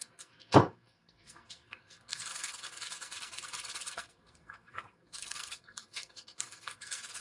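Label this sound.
toothbrush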